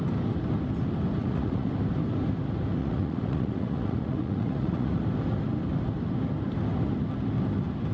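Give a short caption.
Airbus A330-300 jet engines and rushing airflow heard from inside the cabin during the climb after takeoff: a loud, steady low rumble with a faint even hum in it.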